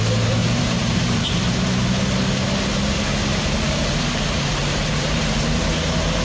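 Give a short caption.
Heavy rain and running water hissing steadily on a wet road, with the engines of cars, motorbikes and a minibus running as they climb past.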